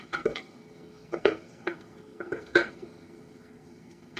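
A spatula knocking and scraping against the inside of a plastic food processor bowl while chopped kale and Brussels sprouts are scraped out. The knocks are irregular, about a dozen, with the loudest near three seconds in and a long pause before the last one.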